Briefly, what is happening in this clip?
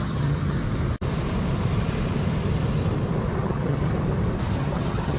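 Waterfall rushing.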